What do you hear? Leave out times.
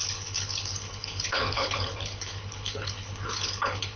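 Oil sizzling in a frying pan.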